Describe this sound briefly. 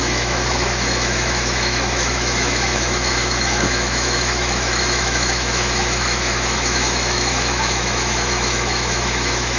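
Aquarium pump running: a steady low hum with an even hiss over it.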